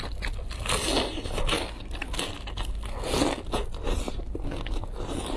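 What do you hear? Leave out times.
Close-miked crunching and chewing of a crisp deep-fried dumpling crust, with sharp crackling clicks and several louder crunchy bursts as it is bitten and chewed.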